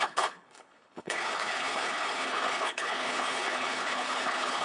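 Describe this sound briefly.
A cheap battery-powered electric winch lifting a log on tongs, its motor running in three separate runs.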